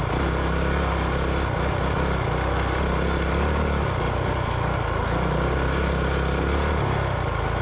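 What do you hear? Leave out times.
A motor vehicle's engine running steadily at a constant level, with a heavy low rumble.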